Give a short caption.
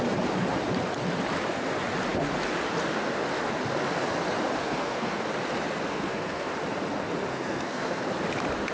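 Sea surf breaking and washing around a rocky shore, a steady rush of water.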